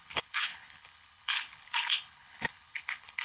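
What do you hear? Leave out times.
Pliers working the thin aluminium edge of a cut drink-can piece, trimming off remnants.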